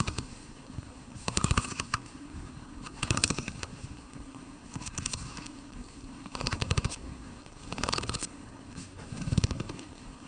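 Fingers raked along a slotted vent in a brick wall, close to the microphone: a rasp of rapid fine clicks, repeated about eight times at intervals of roughly a second and a half.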